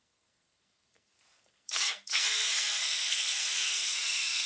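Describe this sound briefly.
Black & Decker Matrix 20 V cordless drill driving a 1¾-inch hole saw, cutting four holes in turn. Each run starts with a whine whose pitch drops as the saw bites in.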